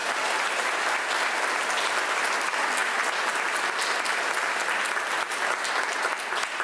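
Audience applauding, a dense, steady clatter of many hands clapping that starts suddenly and dies away near the end.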